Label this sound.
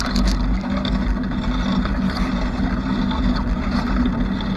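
bicycle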